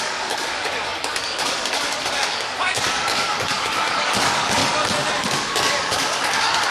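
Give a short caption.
Taekwondo sparring on a mat: scattered thuds of kicks and stamping feet, mixed with short shouts and voices.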